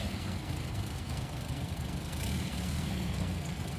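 Classic coupe's engine running at a steady, deep idle as the car creeps slowly past.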